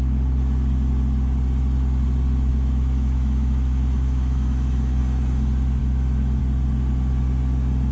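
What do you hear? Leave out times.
Kubota LX2610 compact tractor's three-cylinder diesel engine running loud and close at a steady speed.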